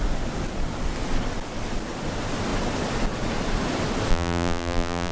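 Loud, steady rush of water at the top of Diyaluma Falls, with wind buffeting the microphone.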